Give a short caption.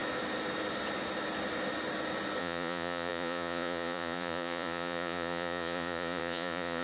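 Deckel FP4A CNC milling machine running steadily while an 8 mm reamer cuts a hole under flood coolant: an even mechanical whine from the spindle drive over the hiss of coolant pouring and splashing.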